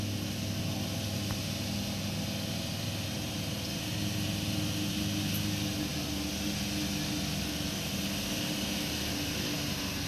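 Isuzu KB 250 X-Rider's engine running steadily at low revs under heavy load as it pulls a trailer and a towed Toyota bakkie through deep sand, a constant low drone with no revving.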